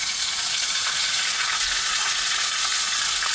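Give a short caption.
Raw sliced meat sizzling and crackling as it is laid into a hot aluminium mess tin over a small gas stove.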